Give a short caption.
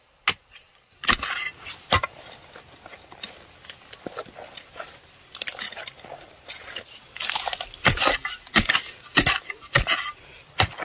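A blade chopping into wood.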